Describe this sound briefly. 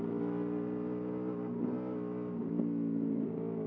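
Honda VFR800 V4 engine with a new exhaust, running under way.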